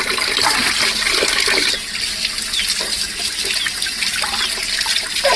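Water running from an outdoor tap and splashing over muddy cassava roots being washed by hand. It is a little louder in the first two seconds.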